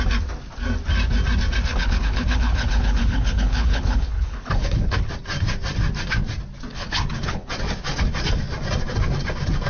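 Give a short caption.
A hand saw cutting through a plastic drain pipe, steady back-and-forth rasping strokes.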